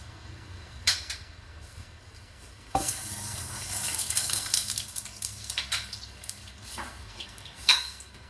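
Cooking utensils clinking and knocking against pots and pans on a stovetop, with a few sharp knocks, the loudest about two and a half seconds in, over a steady low rumble.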